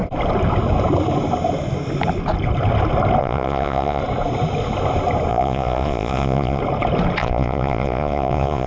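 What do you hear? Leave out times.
Underwater sound heard through a GoPro's waterproof housing: a steady muffled water rumble.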